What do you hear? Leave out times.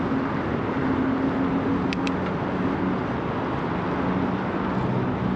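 Downtown street traffic heard from a moving bicycle: a steady rush of car engines and tyres that swells and fades as vehicles pass.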